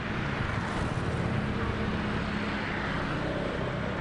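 Steady road traffic noise, with motor vehicles running past on the street.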